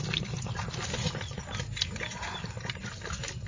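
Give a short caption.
Goat kids' hooves making irregular light clicks and knocks on the pen floor as they crowd round a milk bottle, over a low steady hum.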